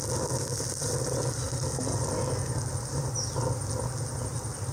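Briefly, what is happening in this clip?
Dosa batter sizzling on a hot griddle as it is spread and oil is drizzled over it.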